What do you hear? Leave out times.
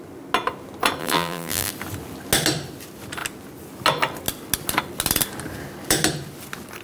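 Torque wrench with a 21 mm socket tightening lug nuts on a steel wheel to 76 ft-lb.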